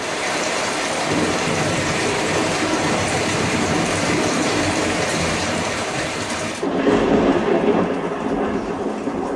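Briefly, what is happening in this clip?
Rain and thunder from a Dolby Atmos demo soundtrack, played through a soundbar and picked up by a camera microphone in the room.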